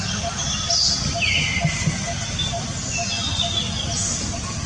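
Scattered high-pitched animal chirps and squeaks, including a falling whistle about one and a half seconds in. A faint, evenly repeated ticking runs underneath.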